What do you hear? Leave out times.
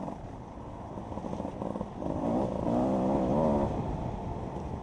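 Enduro motorcycle engine revving up and down repeatedly, the pitch rising and falling with the throttle.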